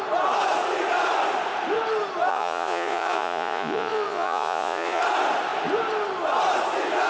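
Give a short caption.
A large football crowd of home ultras chanting in unison.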